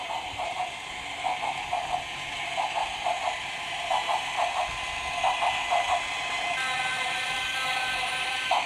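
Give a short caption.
A battery-powered plastic toy train running round its plastic track, with a steady whirring hiss and rhythmic chugging pulses.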